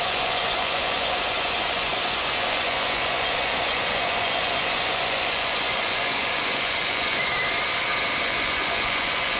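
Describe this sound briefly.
Milwaukee Super Sawzall reciprocating saw running steadily at full speed, its Torch Nitrus carbide-tooth blade sawing through half-inch steel plate with a steady high whine.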